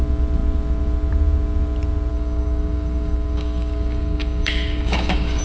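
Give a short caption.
Steady low electrical hum, a mains hum in the recording.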